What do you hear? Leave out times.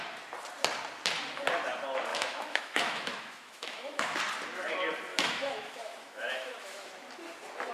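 Volleyballs being spiked and hitting the gym floor.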